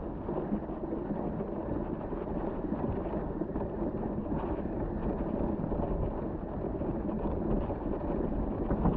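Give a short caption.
Steady rough rumble of a mountain bike being ridden over a trail.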